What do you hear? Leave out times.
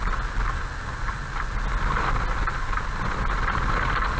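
Car driving on a gravel road at about 35–40 km/h, heard from inside: a steady engine and tyre rumble with an uneven crackle of gravel under the tyres that swells and fades, and a little rattle.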